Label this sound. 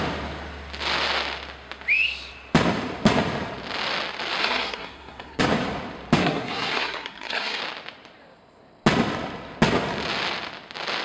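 fireworks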